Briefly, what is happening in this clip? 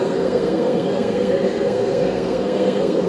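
Forge burner running steadily, an even, unbroken rushing noise heavy in the low middle range, as it heats knife blades for annealing.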